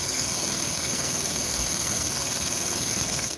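Snap-on pneumatic impact gun hammering steadily on the threaded rod of a press, straining against a mechanically seized, rusted piston and cylinder on a two-stroke engine. It stops abruptly near the end, leaving a faint hiss.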